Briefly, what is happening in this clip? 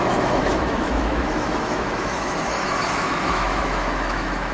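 Loud, steady rumble of heavy road traffic heard from inside a parked car, swelling as a large truck passes.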